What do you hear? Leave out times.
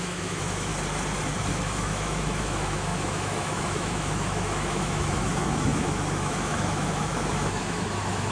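Engine of a passenger river boat running steadily as it cruises past.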